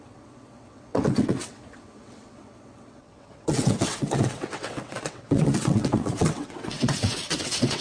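Puppy paws scrabbling and knocking on a cardboard box: a short burst of scratching about half a second in, then a near-continuous run of scrabbling and thumps from about three and a half seconds in.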